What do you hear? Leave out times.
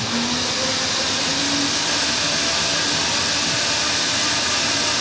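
Countertop blender motor starting up and running at full speed, pureeing boiled peppers with milk, ice and olive oil into a thin sauce.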